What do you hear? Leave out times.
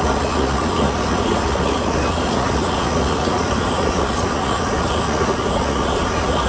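Whirlpool bathtub running, its jets churning the water while the filler spout pours a stream in: a steady rushing with a low hum underneath.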